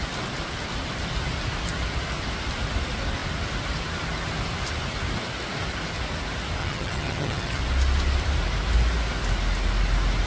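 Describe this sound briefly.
Steady rain falling on dense foliage, a constant hiss, with a few low rumbles swelling now and then.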